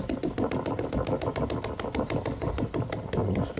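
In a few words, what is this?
fishing pole tapping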